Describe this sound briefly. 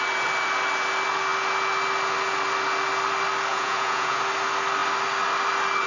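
Electric drill running at a steady speed, driving a small self-priming rotary drill pump, a constant motor whine over a steady rush. Water pumped through the hose pours in a stream into a plastic bucket.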